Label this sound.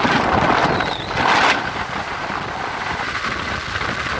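motorcycle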